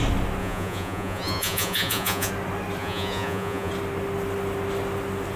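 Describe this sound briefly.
Kittens play-fighting on a tiled floor.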